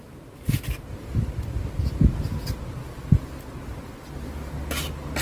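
A small pointing trowel scraping and tapping as mortar is pressed into the joints between cobbles and bricks: a few scattered light knocks and short scratches.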